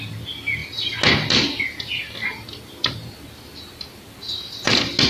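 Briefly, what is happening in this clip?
Red-vented bulbul striking the window glass with its beak: about a dozen sharp taps, single or in quick pairs, at uneven gaps.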